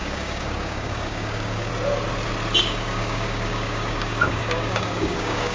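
Honda B18C Type R 1.8-litre DOHC VTEC four-cylinder, swapped into a Civic, idling steadily, with a single short click about halfway through.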